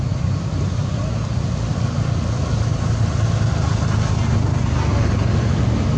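Steady low hum of a running engine over even background noise, growing slightly louder near the end.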